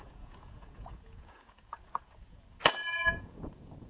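A single pistol shot about three seconds in, followed by a short metallic ring from a steel target being hit.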